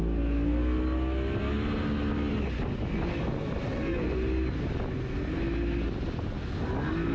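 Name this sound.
outboard motor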